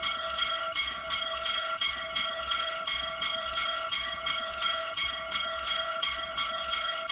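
Small brass bell rung by pulling its rope, struck rapidly and repeatedly, about three strikes a second, so each ring runs into the next.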